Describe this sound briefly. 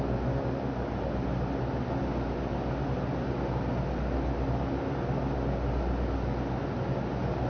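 Steady mechanical hum with a hiss, several low tones held unchanging throughout, like a running fan or air-conditioning unit.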